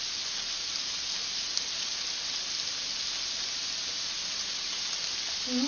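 Shrimp rolled in thin-sliced pork sizzling steadily on a hot grill plate, with a few faint clicks. About five and a half seconds in there is a short hummed 'mm' from the eater, ending on a falling pitch.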